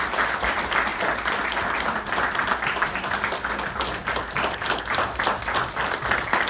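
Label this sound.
applause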